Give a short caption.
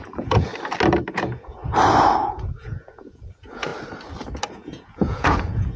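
Knocks and thumps as a landing net with a freshly caught largemouth bass is swung aboard a plastic Hobie kayak and the fish is unhooked.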